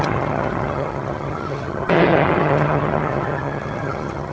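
A firework shell bursting: one sudden bang about two seconds in that rolls away in a long echo, with the echo of an earlier bang fading at the start.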